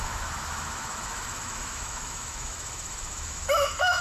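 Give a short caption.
Wind gusting across the microphone.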